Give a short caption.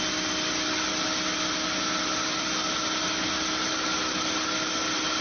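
Realm BY01-HBE 1500 PSI 11 A electric pressure washer running steadily under load: a constant motor-and-pump hum with a high whine, over the hiss of the water jet striking a hard floor.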